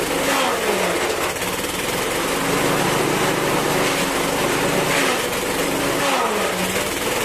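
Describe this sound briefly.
Petrol-engine grass chopper running under load as bundles of odot (dwarf napier) grass are fed into its blades, with a constant chopping clatter.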